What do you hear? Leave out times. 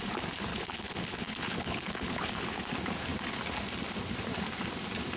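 A flock of Suffolk sheep shuffling and grazing close by: a dense, irregular patter of small clicks and rustles from hooves on the path and mouths cropping grass.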